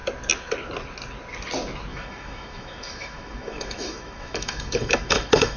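Scattered clicks of a computer mouse and keyboard during desktop work. The clicks are sparse at first, then come in a quick run near the end with one louder click.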